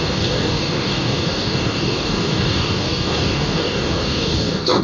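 2005 Chevrolet Express box truck's Vortec gasoline engine idling steadily with a thin high whine, then a loud slam about four and a half seconds in as the hood is shut, after which the engine is heard more muffled.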